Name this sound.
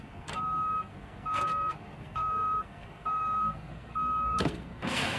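truck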